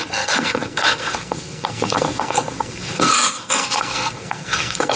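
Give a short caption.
Chef's knife slicing a zucchini into long strips and chopping it on a wooden cutting board: a continuous run of scraping, rasping cuts, broken by occasional sharp knocks of the blade on the board.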